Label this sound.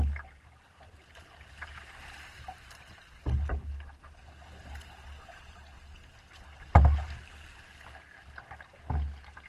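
boat hull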